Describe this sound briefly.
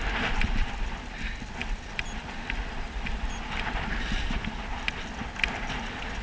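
Wind buffeting the microphone of a helmet-mounted GoPro on a moving road bike, giving a steady rushing noise with a low rumble, over tyre noise on tarmac, with a few short knocks.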